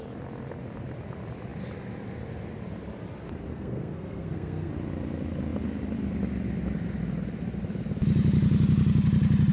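A 2017 Yamaha MT-07's parallel-twin engine through a Zard full exhaust system, approaching from a distance and growing steadily louder. About seven and a half seconds in, the sound cuts to the same engine running close by, much louder, with a rapid, even pulse.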